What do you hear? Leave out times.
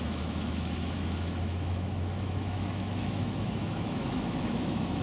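Distant road traffic: a steady rumble of cars passing.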